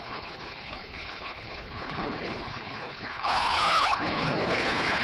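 Wind rushing over the camera microphone as a loud, steady roar of noise. About three seconds in, a person lets out a short, loud, wavering yell.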